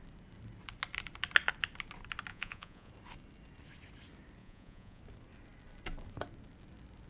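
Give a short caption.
Keychron Q2 mechanical keyboard with steel plate, lubed SP-Star Magic Girl tactile switches and MT3 keycaps being typed on: steady runs of key clacks with short pauses.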